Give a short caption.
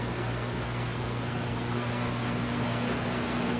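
Steady videotape hiss with a low electrical hum underneath, unchanging throughout: the noise of a blank gap in a VHS recording.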